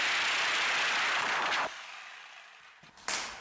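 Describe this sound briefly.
Corded power tool cutting into an old inch-and-a-quarter steel baseboard heating pipe.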